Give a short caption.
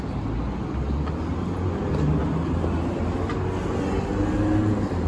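City road traffic.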